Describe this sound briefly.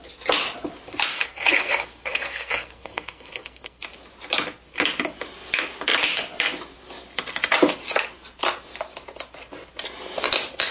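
A pocket knife cutting and prying apart a thick red plastic cap on a wooden workbench: irregular sharp clicks, snaps and cracks of the plastic and the blade knocking the bench.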